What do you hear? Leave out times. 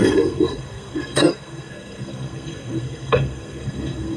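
Steel parts of a stripped-down Beretta 92FS pistol clinking and clattering on a wooden table as they are handled and set down.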